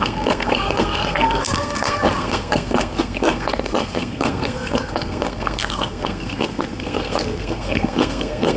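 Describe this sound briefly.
Close-miked chewing of crispy fried food.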